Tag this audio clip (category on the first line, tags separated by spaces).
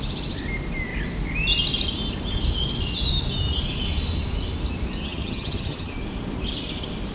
Soundscapes > Nature
phenological-recording soundscape field-recording data-to-sound Dendrophone alice-holt-forest nature weather-data modified-soundscape artistic-intervention raspberry-pi sound-installation natural-soundscape